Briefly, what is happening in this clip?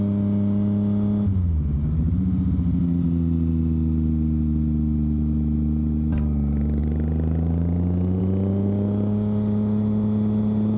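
Motorcycle engine running under load, heard from the rider's own bike.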